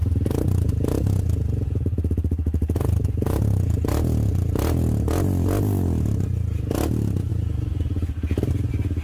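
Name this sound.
motorcycle engine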